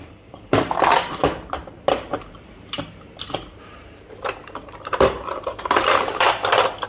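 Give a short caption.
Chunky plastic letter blocks of a Fisher-Price alphabet toy clattering and clicking against each other and the plastic tray as a child's hands pick them up and move them, in irregular bunches of knocks with short pauses between.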